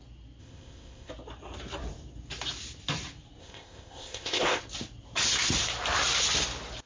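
Kittens scampering and scuffling on a wooden floor: scattered light knocks and scrabbling, a sharp knock about four and a half seconds in, then a couple of seconds of rustling.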